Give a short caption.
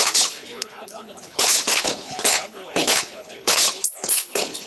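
Suppressed semi-automatic rifle firing repeatedly: about a dozen sharp shots at uneven spacing, several in quick pairs.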